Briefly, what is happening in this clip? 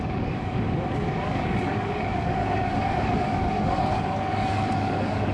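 Lockheed P-38 Lightning's twin Allison V-12 engines running steadily at low power as it taxis, a steady propeller and engine drone with a whine running through it.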